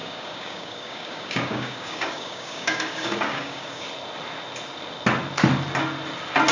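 Sheet-metal optical fiber distribution frame box being handled and turned on a tabletop: a few short knocks and scrapes, the loudest a pair of knocks about five seconds in and another near the end.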